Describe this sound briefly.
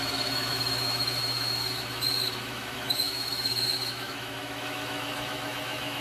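Vevor MX400 mini lathe running.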